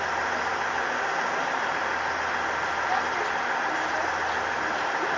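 Steady mechanical hum of railway equipment idling at a station, with one faint tick about three seconds in.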